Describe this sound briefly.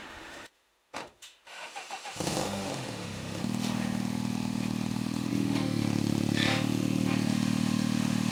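A steady hiss fades out, and after a short break the Saab 9-3 rally car's engine starts and runs at a steady idle.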